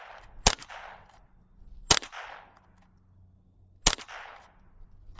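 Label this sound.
rifle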